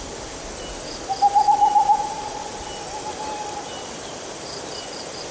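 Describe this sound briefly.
Owl hooting over and over.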